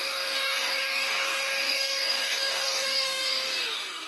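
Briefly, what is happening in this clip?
Portable mini 2-in-1 handheld vacuum cleaner switched on with a click, its motor quickly running up to a steady high whine over a rush of air.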